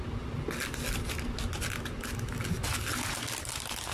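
Paper burger wrapper crinkling as it is unfolded and pulled back from the burger, a dense run of crackles starting under a second in.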